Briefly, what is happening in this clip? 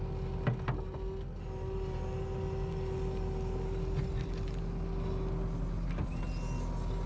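Kubota SVL75-2 compact track loader's diesel engine running steadily as its rock bucket digs a boulder out of sod.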